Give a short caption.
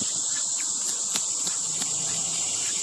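Steady high-pitched chorus of insects, with scattered light clicks and scuffs of footsteps on rock.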